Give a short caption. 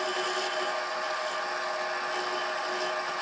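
Wood lathe running with a steady motor whine while the spinning spalted cherry goblet stem is rubbed by hand, giving a dry rubbing hiss.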